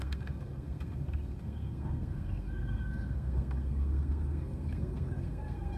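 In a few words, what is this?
rooster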